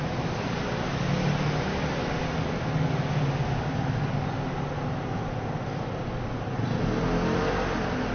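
Street traffic noise: a steady hum of passing vehicles that swells a few times as they go by.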